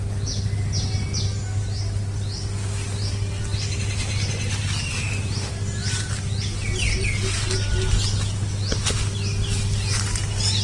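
Small birds chirping outdoors: short, high, downward-sweeping calls repeated about twice a second, busier in the second half, over a steady low hum.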